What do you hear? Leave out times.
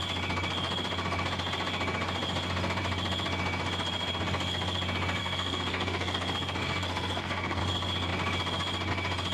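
Truck-mounted water well drilling rig drilling, a steady, rapid jackhammer-like rattle with a constant high whine over it and no let-up.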